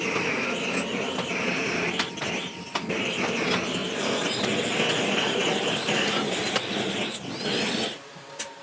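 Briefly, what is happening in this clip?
Hose-fed gas torch burning with a steady rushing flame noise as it is played over sand casting moulds.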